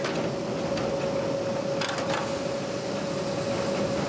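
Malt mill running as it crushes barley malt: a steady mechanical hum with a thin constant whine over it and a few light clicks.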